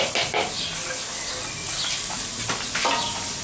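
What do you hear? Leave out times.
A wooden spatula knocks several times against a plastic bowl as the last diced vegetables are scraped into a hot pan over charcoal.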